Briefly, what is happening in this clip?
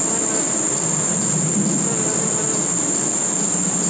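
A steady, unbroken, high-pitched trilling of late-summer singing insects, crickets or their kin. Underneath it, a low, uneven hum of bumblebee wings rises and falls as the bees work the flowers close by.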